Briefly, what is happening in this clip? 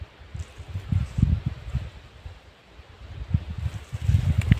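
Footsteps and the rustle of brush as a person pushes through dense wild rose bushes.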